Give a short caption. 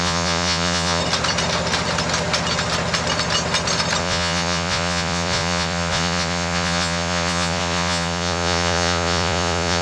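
Engine of a trailer-mounted water well drilling rig running steadily at working speed, a loud, continuous mechanical drone with a fast rattle.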